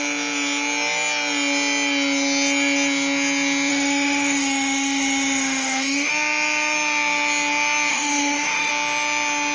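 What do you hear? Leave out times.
Dremel rotary tool with a cut-off wheel grinding into a metal disc padlock, throwing sparks: a steady high motor whine over a grinding hiss. The pitch shifts a few times as the load on the wheel changes.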